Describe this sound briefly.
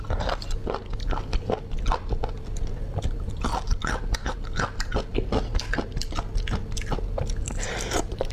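Close-miked eating of small sea snails: sucking the meat out of the shells and chewing, with many small wet clicks and a few louder sucks spread through.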